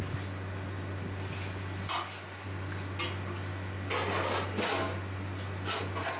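Hands laying pieces of wet, spice-marinated meat into a pot lined with cloth and banana leaves make a few short rustling handling noises, the loudest about four to five seconds in. Under them runs a steady low hum that drops out briefly about two seconds in.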